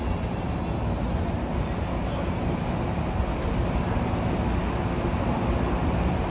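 SEPTA Market-Frankford Line train running on the track, a steady rumble of wheels on rail.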